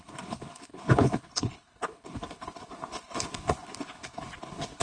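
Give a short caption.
Packing a nylon duffel bag: fabric rustling and the clinking of metal zipper pulls and buckles as it is handled and zipped, with a few louder knocks.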